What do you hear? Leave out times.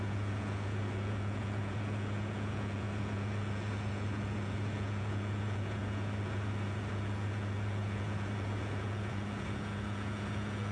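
Steady airliner cabin noise during the descent to land.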